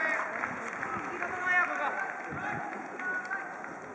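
Indistinct voices of rugby players and onlookers calling out in short, scattered shouts, with no clear words.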